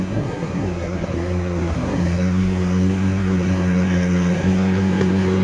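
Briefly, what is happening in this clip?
Komatsu D61 crawler bulldozer's diesel engine running steadily under load as it pushes soil with its blade.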